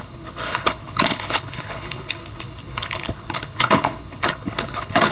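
Hands handling a cardboard trading-card box and its wrapped packs: scattered light crinkling and rustling, with a couple of sharper knocks near the end.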